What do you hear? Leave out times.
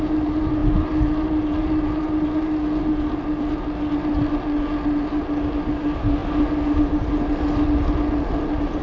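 Steady road and wind noise from a bicycle ride along a road.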